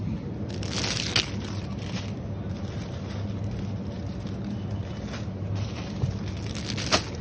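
Shopping cart rolling along a supermarket floor, its plastic basket rattling, over a steady low hum. Two sharp clicks, about a second in and near the end.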